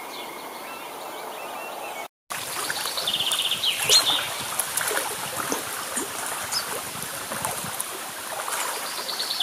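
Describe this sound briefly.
Outdoor summer ambience of songbirds: several bursts of fast, high trills and some short chirps over a steady background hiss. The background shifts abruptly a few times.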